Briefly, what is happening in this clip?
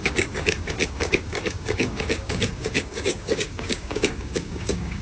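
Kitten suckling on a milk bottle's teat: a stream of rapid small sucking clicks with occasional scraping of paws on the plastic bottle.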